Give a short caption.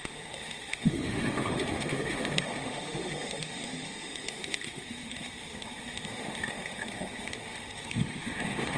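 Scuba diver's breathing through a regulator, heard through an underwater camera housing.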